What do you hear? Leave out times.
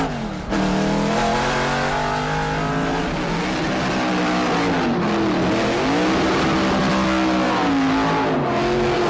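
Straight-piped V8 of a 1970 Camaro Trans Am race car, loud, revving up and down again and again as it is driven hard.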